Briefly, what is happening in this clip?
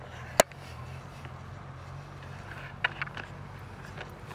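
Mitsubishi Lancer Evolution IV's turbocharged four-cylinder engine running steadily, heard from inside the cabin as a low hum. Light clicks and rattles sound over it.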